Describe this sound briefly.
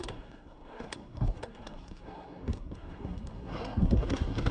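Mountain bike riding down a dirt singletrack: tyres running over dirt and rocks with a stream of quick clicks and knocks as the bike rattles over the bumps.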